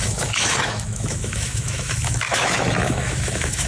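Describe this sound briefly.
Hands squeezing and crumbling soft, powdery reformed gym chalk, with irregular crunches as the lumps break apart in the fingers.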